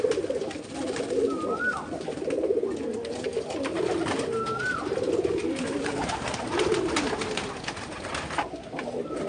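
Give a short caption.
A flock of domestic fancy pigeons cooing, several birds overlapping in low warbling calls.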